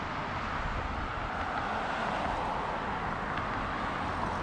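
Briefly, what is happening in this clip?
Road traffic on a busy city avenue: cars passing one after another in a continuous wash of tyre and engine noise, each swelling and fading as it goes by.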